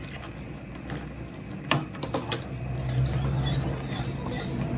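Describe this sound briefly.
Spaghetti and oil sizzling in a frying pan with cherry tomatoes, while metal tongs clink and knock against the pot and pan as the pasta is lifted across from the boiling water.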